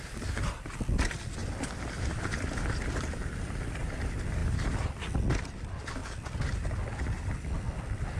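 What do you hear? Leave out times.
Mountain bike rolling over a dirt singletrack covered in dry leaves: a steady rumble of tyres and trail noise.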